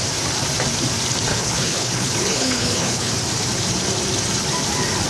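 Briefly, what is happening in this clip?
Ground beef with tomato paste sizzling in a large aluminium pot: a steady, even hiss with a few small pops.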